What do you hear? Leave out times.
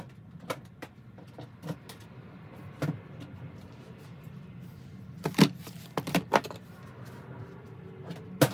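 Irregular clicks and taps of makeup palettes and compacts being handled and set down.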